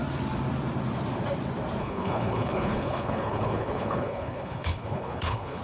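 Heavy knife chopping through a whole mangrove red snapper onto a wooden chopping block: three sharp chops about half a second apart near the end, over a steady background hum.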